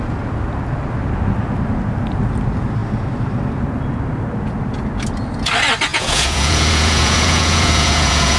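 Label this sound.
car engine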